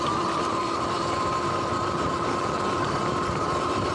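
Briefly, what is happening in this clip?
Sur-Ron X electric dirt bike riding at a steady pace: a steady electric motor and drivetrain whine that drifts slightly up and down in pitch, over a constant rush of wind and tyre noise.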